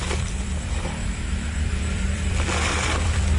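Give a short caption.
Hands scooping dry, gravelly soil and pouring it into a plastic packet used as a pot.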